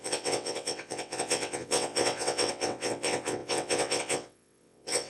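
Metal fork clicking quickly against a glass bowl while stirring thick glue-and-liquid-detergent slime, about seven strokes a second. The stirring stops about four seconds in, and one last click follows.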